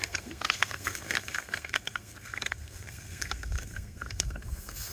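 Potting soil mixed with compost and amendments being stirred by hand in a container: a gritty run of rustles and crackles, thinning after about three seconds, with a low rumble rising in the second half.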